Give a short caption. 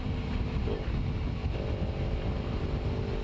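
Kawasaki Ninja 250R's parallel-twin engine running at a steady highway cruise, its pitch drifting slowly down and back up, under heavy wind rumble on the bike-mounted microphone.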